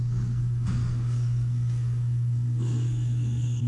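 A loud, steady low hum that does not change, with faint higher tones near the end.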